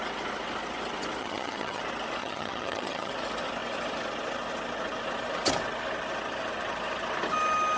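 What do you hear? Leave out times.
Semi tractor reversing under a trailer to couple.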